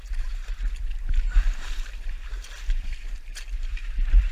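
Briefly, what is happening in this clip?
Muddy water sloshing and splashing as a runner wades through water-filled mud pits, in swells, over a heavy low rumble of handling on the body-worn camera's microphone.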